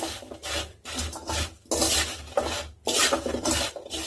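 Oiled, spiced carrot, radish and green chilli pieces being stirred in a stainless steel bowl: a wet scraping and rubbing against the steel in about four strokes, with short pauses between them.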